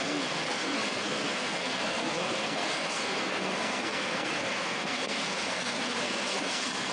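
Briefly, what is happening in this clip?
Steady outdoor background hiss with no clear source, broken by a few sharp clicks.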